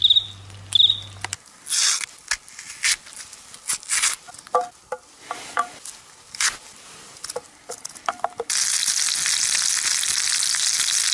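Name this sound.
cricket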